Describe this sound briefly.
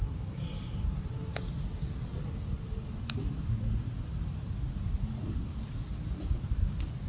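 Bird chirps.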